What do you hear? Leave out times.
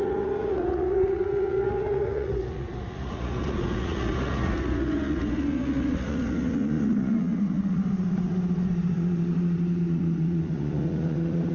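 Kawasaki inline-four superbike engine at race pace, heard onboard.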